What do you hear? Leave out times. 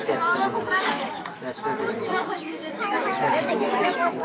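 Chatter of a gathered crowd: many voices talking at once and overlapping.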